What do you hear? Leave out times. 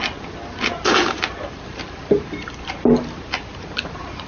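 Close-up eating sounds: slurping and chewing of bean sprouts with light clicks of wooden chopsticks and spoon.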